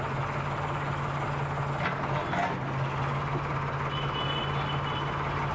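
Tractor diesel engine running steadily, driving a homemade tractor-mounted backhoe as its bucket digs into soil. There are two brief knocks about halfway through.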